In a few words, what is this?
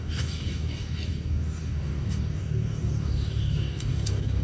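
animal calls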